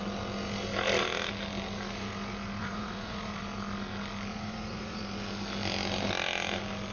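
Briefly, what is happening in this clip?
Handheld Magnessage magnetic massager's vibrating motor humming steadily against a cat's fur.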